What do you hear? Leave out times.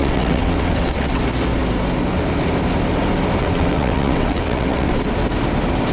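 A Scania CN270UB city bus heard from inside the passenger cabin while under way. Its engine runs with a steady hum and a held tone under a haze of drivetrain and road noise. The low rumble shifts a few times as the engine load changes.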